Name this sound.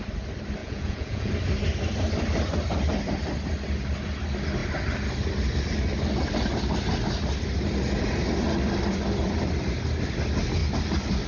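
freight train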